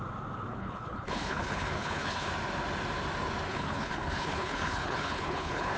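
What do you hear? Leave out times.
Steady mechanical drone of ferry engines running, a constant hum with a held tone.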